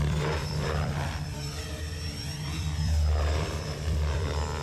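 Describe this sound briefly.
Align 500 6S electric RC helicopter flying aerobatics: the main rotor blades buzz steadily under a motor whine that glides up and down in pitch as it manoeuvres.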